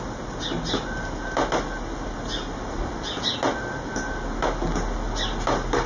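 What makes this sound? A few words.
bird pecking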